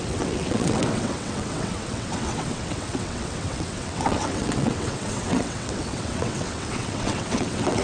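Marking knife drawn along a steel combination square, scoring a layout line into the wood: faint scratching strokes with small clicks of the blade against the square, one sharper click near the end.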